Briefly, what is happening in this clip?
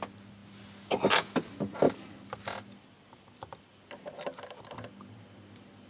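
Small metal parts of a tubular pin-tumbler lock and a slim metal tool being handled.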